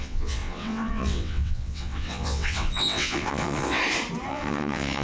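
Goats calling from a truck crate as they are unloaded, with a short, low bleat about half a second in and more bleats later.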